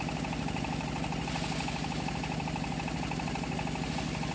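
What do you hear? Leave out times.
Homemade bandsaw mill's engine running steadily under load as the band blade saws through a large acacia log.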